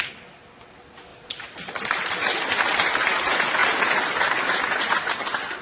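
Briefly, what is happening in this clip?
Two sharp snooker-ball clicks close together, the cue tip striking the cue ball and the cue ball hitting an object ball.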